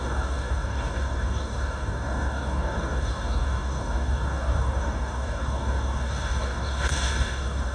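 A golf club striking a ball on a short pitch shot: one sharp click near the end. Faint bird chirps and low outdoor background noise run under it.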